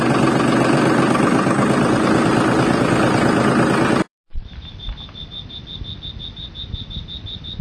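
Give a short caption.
Tractor engine running steadily with a fast rattling chug.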